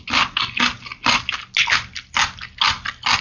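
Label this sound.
chewing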